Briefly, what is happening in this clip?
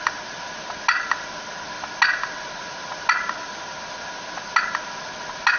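Turkey calling.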